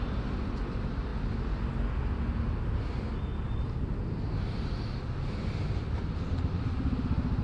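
Yamaha scooter's engine idling steadily while stopped in traffic, with the rumble of surrounding road traffic.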